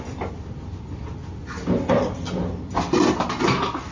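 Kitchen clatter of steel utensils: a metal ladle stirring and knocking in a steel kadai, with dishes clinking at the sink. A handful of short knocks and clinks, the loudest about three seconds in.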